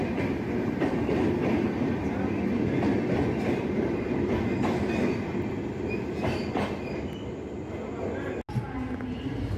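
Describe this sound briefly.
LHB passenger coaches running past at speed: a steady rumble of steel wheels on the rails with many sharp clicks as the wheels cross rail joints.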